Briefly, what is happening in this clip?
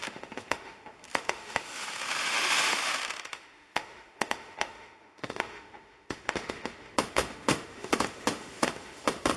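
A rapid volley of aerial fireworks (a barrage of shells fired one after another). Sharp bangs are mixed with long stretches of dense crackling.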